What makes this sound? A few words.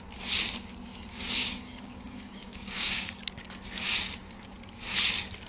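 broom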